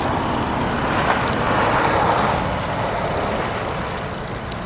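Road traffic noise from the street beside the path: a steady rumble of tyres and engines that swells about two seconds in as a vehicle passes, then eases off.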